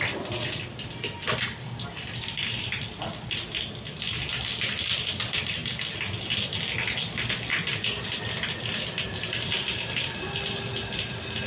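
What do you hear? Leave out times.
Liquid oxygen being unloaded from a tanker trailer through the transfer hose and valves: a steady hissing, gushing flow with irregular crackling.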